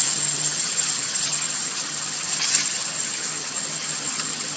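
Outdoor background: a steady hiss with a constant high-pitched whine throughout.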